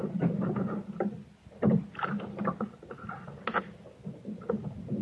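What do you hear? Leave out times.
Kayak and paddle being handled at the dock: irregular knocks, clunks and water sloshing as the paddler settles into the boat.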